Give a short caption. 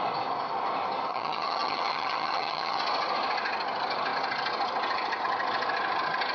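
OO gauge model of a BR Class 25 diesel locomotive hauling its coaches along the track, a steady running noise throughout.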